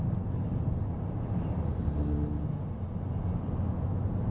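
Steady low rumble of a car's road and engine noise heard from inside the cabin while driving through a highway tunnel, with a brief faint tone about two seconds in.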